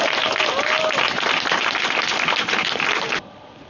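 A crowd applauding with dense clapping, cut off abruptly about three and a half seconds in.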